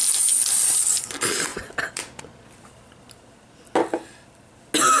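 Aerosol can of airbrush foundation spraying: a steady hiss for about a second and a half, then a few short spurts. A short breathy burst comes about four seconds in, and a brief vocal sound near the end.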